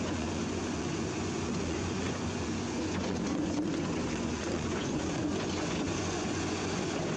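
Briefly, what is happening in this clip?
Dump truck with its bed tipped, unloading a load of rocks and dirt: a steady rumble of rocks sliding and tumbling out of the bed over the truck's running diesel engine.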